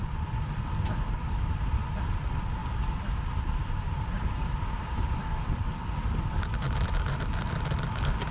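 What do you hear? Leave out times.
Wind rushing over the microphone of a camera on a bicycle being ridden.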